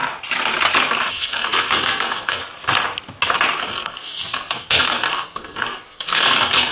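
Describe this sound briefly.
Puppies playing with spring door stoppers: the coiled springs are flicked and bitten, so they twang and rattle in quick irregular strokes, mixed with puppy growls. The sound breaks off and restarts at the cuts between clips.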